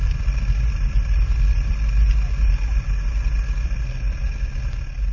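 Motorcycle riding at low speed: a steady low engine rumble mixed with wind on the microphone, getting gradually quieter and fading out just before the end.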